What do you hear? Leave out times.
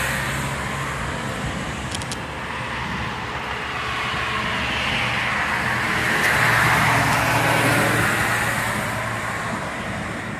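Two vehicles passing by on a street, one after the other. Each brings a swell of tyre noise with a low engine hum that rises and fades.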